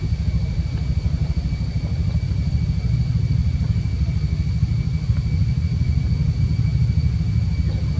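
Steady low rumble of wind buffeting the microphone, with a faint steady high whine above it.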